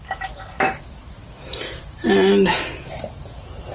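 Plastic paint cup and scraper being handled on a table: a few light clicks, then a sharper knock about a second in. A woman's short hum, just past the middle, is the loudest sound.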